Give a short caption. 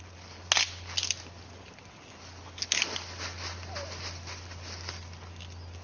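Knife shaving a wooden stick in short scraping cuts.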